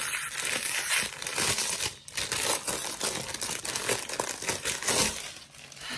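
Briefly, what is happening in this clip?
Clear plastic shrink-wrap crinkling and tearing as it is pulled off a paperback workbook by hand.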